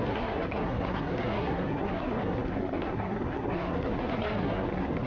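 Wind buffeting the camera microphone: a loud, steady rushing rumble with no distinct events.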